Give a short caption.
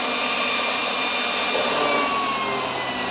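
Electric citrus-juicer attachment on a food processor base running, its motor giving a steady whine. The pitch dips and recovers several times as a halved orange is pressed down onto the spinning reamer.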